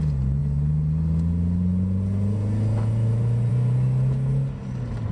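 Mazda MX-5 Mk1's four-cylinder engine accelerating, heard from inside the open-top car. Its pitch dips just after the start as it shifts up, climbs steadily for about four seconds, then falls off about four and a half seconds in.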